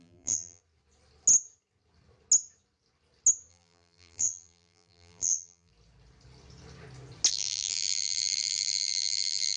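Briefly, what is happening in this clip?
Lovebird ngekek, its fast chattering trill.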